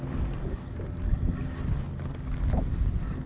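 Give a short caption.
Wind buffeting the microphone over open water, a steady low rumble.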